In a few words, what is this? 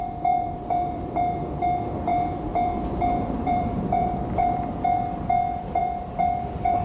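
level crossing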